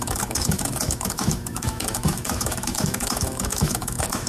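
Typing on the Hyundai HyBook 14-inch laptop's keyboard: a quick, irregular run of key clicks.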